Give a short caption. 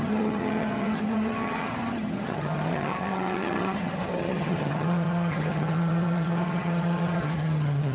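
Engine of a turbocharged Opel Calibra race car heard from inside the cockpit, held at high revs under hard acceleration. Its pitch dips and climbs back several times as the driver lifts and changes gear for the corners.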